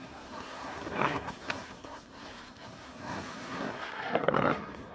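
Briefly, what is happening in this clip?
A sponge soaked with detergent being squeezed.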